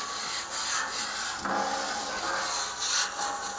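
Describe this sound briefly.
Chain mail scrubber being swirled and rubbed across a hot, wet steel griddle top, a steady rasping scrub, while the water on the hot steel steams.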